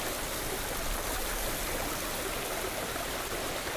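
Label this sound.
river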